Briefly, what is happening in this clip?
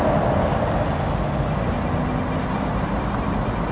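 Heavy trucks driving past.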